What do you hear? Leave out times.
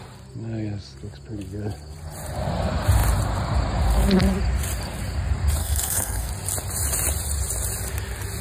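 Bumblebees buzzing as they leave a tipped plastic bin and fly off.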